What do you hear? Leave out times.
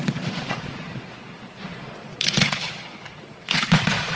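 Aerial fireworks shells bursting in a display: dozens of sharp bangs at irregular intervals, often several in quick succession.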